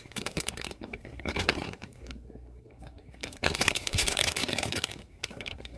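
Plastic bag crinkling as cauliflower rice is shaken out of it into a glass baking dish, in two bouts of rustling: one starting just after the start and a louder one about three and a half seconds in.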